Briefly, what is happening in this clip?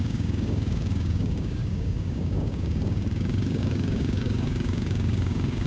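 Quad (ATV) engine running at a steady idle close by, with a low, even hum throughout.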